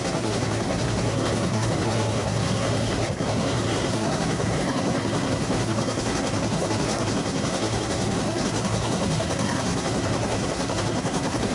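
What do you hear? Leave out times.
Bell UH-1B Huey helicopter heard from inside its cabin: the rapid chop of the main rotor blades under a steady whine from its Lycoming T53 turboshaft engine, running loud and even.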